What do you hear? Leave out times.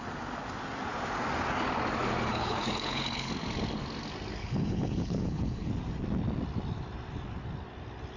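Road traffic passing close by.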